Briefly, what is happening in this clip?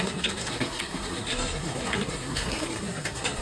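Bolt thread-rolling and bending machines running: a steady low machine hum with irregular clicks and clanks of metal parts.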